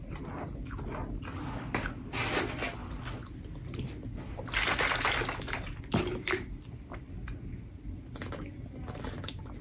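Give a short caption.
Soft, close-miked eating sounds: a person chewing and working their mouth, with many small wet clicks.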